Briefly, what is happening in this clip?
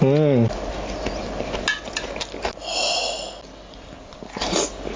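Close-miked mukbang eating sounds: a metal spoon clicking against an enamel plate and wet chewing of steamed dumplings.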